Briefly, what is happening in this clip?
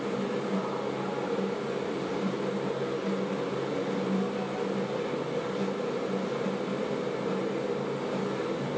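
A steady, unchanging mechanical drone like a running electric motor or fan, with a hum in the low-middle range.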